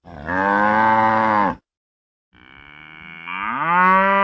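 Cow mooing twice: a moo of about a second and a half, then a longer moo that rises in pitch before holding steady.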